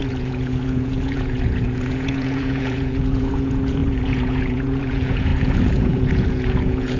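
A motor drones at a steady pitch over a low rumble, its pitch wavering slightly near the start.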